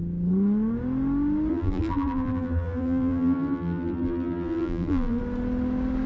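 Infiniti G35 sedan's 3.5 L VQ35DE V6 pulling hard under full throttle, heard from inside the cabin through an exhaust with the muffler cut off. The engine note rises steadily, drops twice as the driver upshifts the manual gearbox, about one and a half seconds in and again about four and a half seconds in, and climbs again after each shift.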